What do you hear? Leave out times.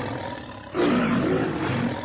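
A man imitating a lion, giving about ten long, deep roars one after another.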